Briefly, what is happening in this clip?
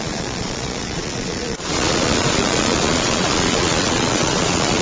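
Rushing whitewater of a mountain stream and waterfall: a steady rushing noise.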